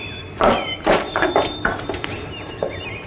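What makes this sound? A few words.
footsteps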